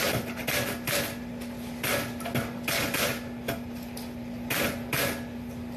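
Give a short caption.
Typewriter keys striking in irregular runs of rapid clacks with short pauses, as a document is typed out, over a steady low hum.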